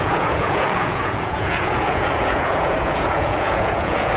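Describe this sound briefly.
F-15 Eagle fighter jet's twin turbofan engines, loud and continuous as the jet manoeuvres overhead.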